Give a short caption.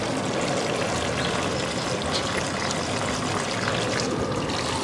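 Water pouring from a plastic watering can's rose spout onto potted plants, a steady trickle and splash.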